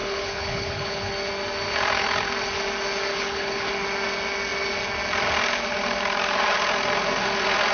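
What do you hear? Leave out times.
Electric MD500 scale RC model helicopter in flight carrying a heavy slung load: a steady whine from its electric motor and rotor.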